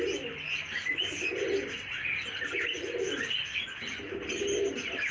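White masakali fantail pigeons cooing in repeated low rolling calls as they strut and display. Small cage birds chirp and twitter high over the coos.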